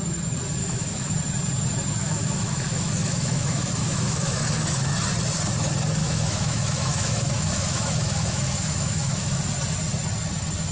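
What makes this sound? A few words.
engine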